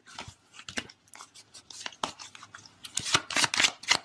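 Tarot cards being handled and shuffled: a run of soft clicks and snaps, sparse at first, then denser and louder about three seconds in.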